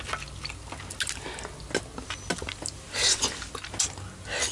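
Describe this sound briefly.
Close-miked eating sounds of ripe mango flesh being bitten and sucked off the slice: wet smacks and clicks.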